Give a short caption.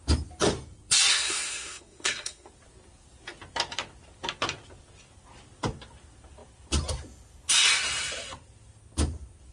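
Pneumatic pop-rivet gun cycling over and over.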